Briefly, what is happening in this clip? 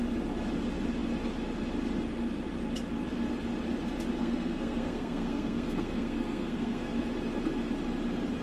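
Osaka Monorail train running on its track beam, heard from inside the cab.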